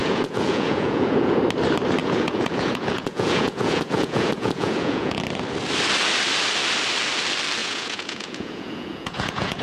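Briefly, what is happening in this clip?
Fireworks going off in quick succession: a dense run of sharp pops and crackles over a continuous hiss.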